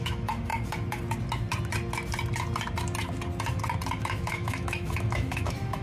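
Metal spoon beating eggs in a small stainless steel bowl: a fast, even clicking of the spoon against the bowl's side, about eight strokes a second.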